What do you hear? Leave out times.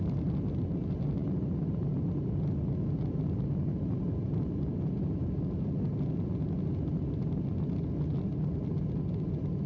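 Twin turbofan engines of an Embraer E175 jet heard from inside the cabin during the takeoff roll.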